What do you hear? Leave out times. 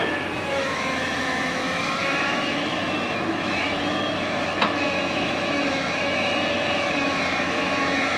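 JCB tracked excavator working: its diesel engine runs steadily under load, with a whine that rises and falls in pitch as the boom and bucket move. Three sharp knocks stand out over the engine.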